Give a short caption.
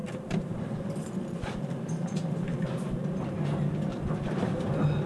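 Docklands Light Railway train heard from inside the front of the car as it runs.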